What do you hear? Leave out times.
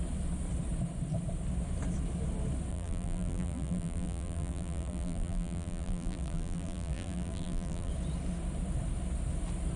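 A steady low rumble of outdoor noise, with a few faint high chirps early on.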